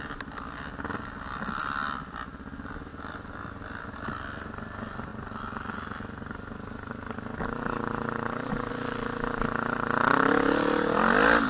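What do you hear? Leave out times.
Off-road vehicle engine being ridden hard over sand tracks, revving up and down again and again.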